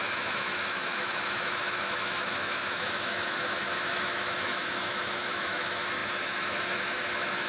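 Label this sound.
vacuum cleaner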